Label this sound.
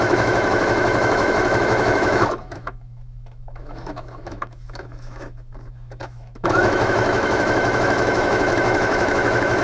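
sewing machine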